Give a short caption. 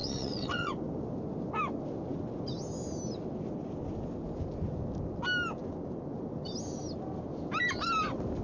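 Gulls calling over a steady wash of surf.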